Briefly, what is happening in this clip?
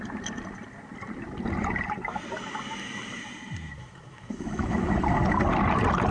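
Scuba diver breathing through a regulator underwater. Hissing inhalations with a steady whistle-like tone alternate with rushes of exhaled bubbles.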